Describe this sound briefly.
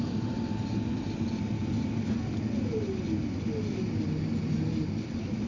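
Steady low rumble of an Airbus A380 heard from inside the passenger cabin: engine and airflow noise.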